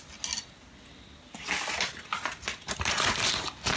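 Old steel scissors being handled and worked by hand, with a sheet of paper: a couple of clicks, then from about one and a half seconds in a run of scraping and rustling noises.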